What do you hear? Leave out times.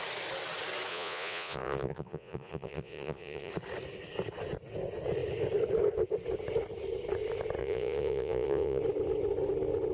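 Steady rushing, splashing water at the surface of a trout pond.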